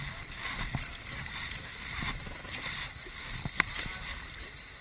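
River water rushing and splashing around an inflatable raft as paddles dip in, with a single sharp knock a little under four seconds in.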